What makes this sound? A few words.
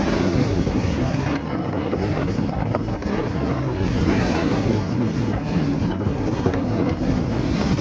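freight train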